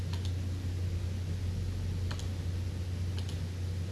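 Three faint double clicks at a computer desk, at uneven intervals, over a steady low hum.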